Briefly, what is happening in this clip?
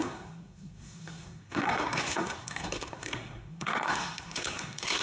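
Cardboard box and plastic packaging of a solar power bank being handled and opened: rustling and clattering in several bursts, with sharp clicks.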